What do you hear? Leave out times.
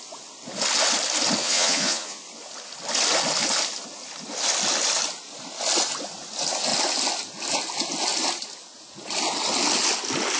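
Lake water churning and splashing in irregular surges as it boils up over the outlet of a water-transfer pipeline.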